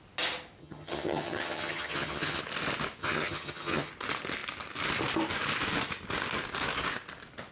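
Clear plastic bag crinkling and rustling as it is handled and pulled off a suction-cup car mount. It starts about half a second in and dies away near the end.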